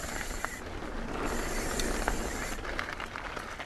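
Custom steel Dawley Rallye hardtail mountain bike rolling downhill on a dirt trail covered in dry leaves: steady tyre noise and low rumble, with the bike rattling and the rear hub ratcheting as it coasts, and scattered sharp clicks.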